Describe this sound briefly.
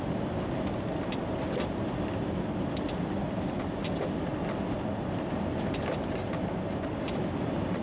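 Volvo semi-truck running at highway speed, heard from inside the cab: a steady drone of engine and road noise with a few faint clicks.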